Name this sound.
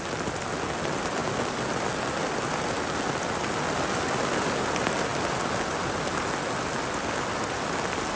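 rain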